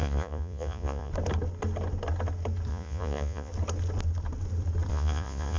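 Mountain bike ridden fast down a rough dirt forest trail: a steady low wind rumble on the camera microphone, with frequent short rattles and knocks from the bike over the bumpy ground.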